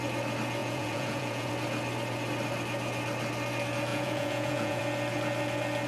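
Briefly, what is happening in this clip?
Cisco metal lathe running under power feed while a boring bar takes a very light finishing cut inside a drive sprocket's bore.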